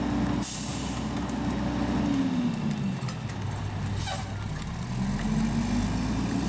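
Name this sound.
garbage truck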